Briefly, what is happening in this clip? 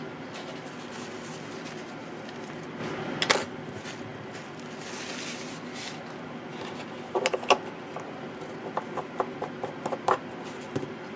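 Scattered small clinks and knocks of glass paint jars and a metal airbrush being handled and set down on a workbench.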